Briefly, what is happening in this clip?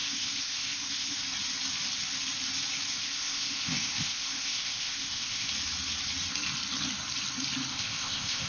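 Water running from newly installed bathroom sink taps into the basin, a loud steady hiss.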